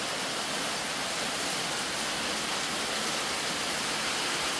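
Steady rain falling on a corrugated sheet-metal roof overhead, an even, unbroken hiss.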